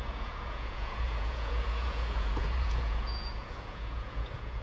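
A steady low rumble with a few faint small clicks and ticks, as small screws are driven back into a Samsung Galaxy A13's frame with a precision screwdriver.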